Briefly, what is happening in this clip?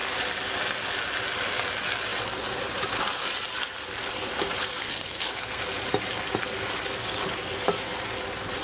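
Cabbage, meatball slices and vegetables sizzling in a metal wok while a spatula stirs them, scraping and clicking against the pan.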